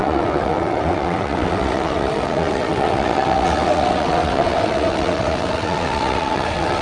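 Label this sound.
metro train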